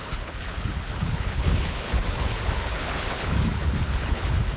Beach recorded for a course project. The audio is unedited except for fade in and fade out.